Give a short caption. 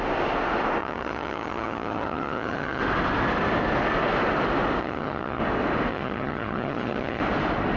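Boeing 737-800's CFM56 jet engines at takeoff power during the takeoff roll.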